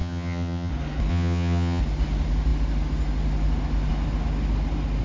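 A Pt47 steam locomotive standing at a station platform, giving a steady low rumble and hum that grows louder about a second in.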